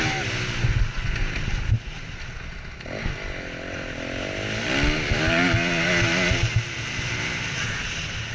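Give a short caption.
Honda CRF250R's single-cylinder four-stroke engine at racing pace, revving up and dropping back again and again through throttle and gear changes, heard from the rider's helmet. Scattered knocks and noisy rushes run through it.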